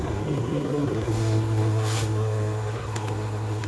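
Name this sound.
rumble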